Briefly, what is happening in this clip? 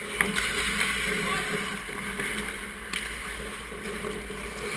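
Hockey skates scraping and carving on ice close by.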